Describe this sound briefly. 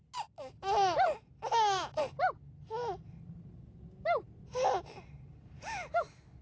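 A five-month-old baby laughing hysterically in repeated high-pitched fits, with gasping breaths in between and a couple of short pauses, over a steady low hum inside the car.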